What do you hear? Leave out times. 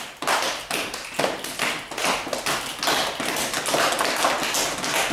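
A group of children making a rainstorm with body percussion: soft hand rubbing and scattered finger snaps thicken into a dense patter of claps and slaps that grows steadily louder, like a downpour.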